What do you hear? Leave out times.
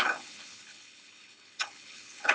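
Shell-on prawns frying in a very hot pan, sizzling steadily as they are turned over.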